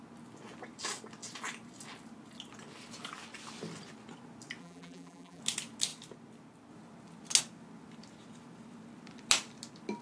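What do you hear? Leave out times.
Crab leg shells being cracked and broken apart by hand: a series of sharp, irregular cracks and snaps.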